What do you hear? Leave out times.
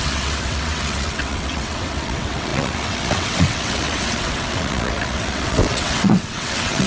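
Steady wind-and-water rumble of a boat running through choppy sea, with a few thumps.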